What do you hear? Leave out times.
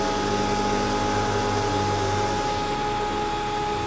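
iOptron CEM60EC equatorial telescope mount slewing in declination and right ascension under a full 60 lb payload, its drive motors giving a faint, steady whine. Under it runs the steady drone of lawnmowers outside, louder than the mount.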